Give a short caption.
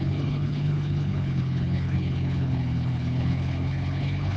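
ATV engine running at steady throttle, its pitch holding level.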